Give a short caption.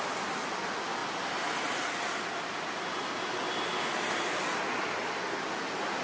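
Heavy road traffic on a rain-soaked road: a steady hiss of tyres on wet asphalt mixed with bus, car and scooter engines. A few short vehicle horn beeps sound now and then.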